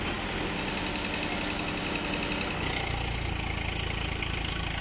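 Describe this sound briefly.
Mahindra Yuvo 415 DI tractor's diesel engine running steadily, its speed shifting now and then, as the tractor works to pull a loaded trailer stuck in mud.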